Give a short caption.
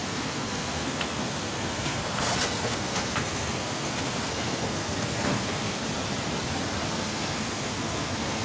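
Floodwater rushing through a street in heavy rain: a steady, dense rush of water noise.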